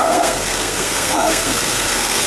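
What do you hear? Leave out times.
Sliced onions and ginger-garlic paste sizzling in hot oil in a non-stick pan, stirred with a wooden spatula that scrapes and taps against the pan in short, irregular strokes.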